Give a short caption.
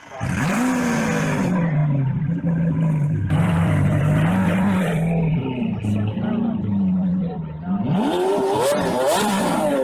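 Lamborghini Aventador LP 700-4's V12 engine starting with a loud flare of revs and settling to a steady idle with a few small blips.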